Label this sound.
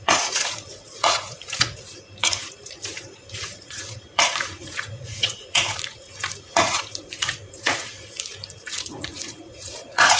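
spoon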